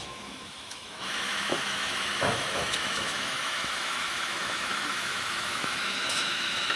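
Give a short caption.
Angle grinder with a cutting disc cutting steel rebar.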